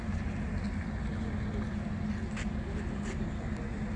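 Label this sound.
ambient noise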